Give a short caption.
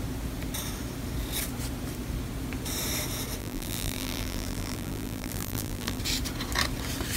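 Fountain pen nib scratching faintly on paper in short strokes as large characters are written.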